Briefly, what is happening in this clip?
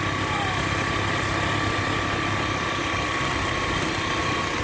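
A motor vehicle's engine running steadily, a low rumble with a steady whine over it, and voices faintly in the background.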